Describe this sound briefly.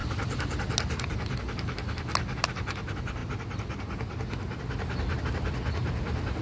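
A Siberian husky panting rapidly and evenly.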